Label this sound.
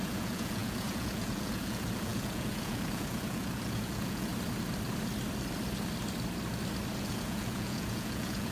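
aircraft engine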